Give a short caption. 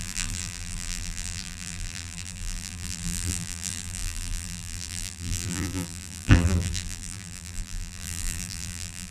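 Egg omelette sizzling steadily on a flat griddle pan (tawa), with a few knocks and scrapes of a spatula against the pan.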